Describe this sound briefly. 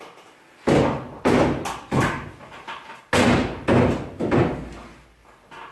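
Long steel pry bar knocking and prying at wooden ceiling battens during ceiling demolition, making irregular cracks and thuds of wood being struck and torn loose. The strikes come in uneven clusters with short pauses between them, and a few are louder late in the stretch.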